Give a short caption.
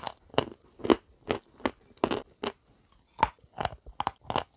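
Close-miked crunching and chewing of a brittle, crunchy food.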